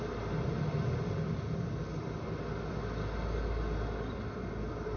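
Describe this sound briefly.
Light-show soundtrack playing over loudspeakers: a loud, deep rumbling drone with held tones above it.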